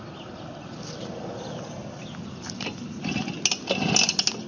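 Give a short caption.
Kickstarter of a small motorcycle being kicked over again and again in quick succession, each stroke a sharp mechanical clatter of the kick-start gears, with the engine not catching.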